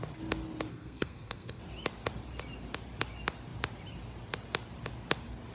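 Fingertips tapping and patting on the camera lens: a run of short, sharp clicks at an uneven pace of roughly three a second, as if eyeshadow were being patted onto an eyelid.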